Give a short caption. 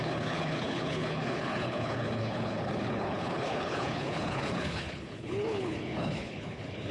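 Military tank's engine and tracks running loudly.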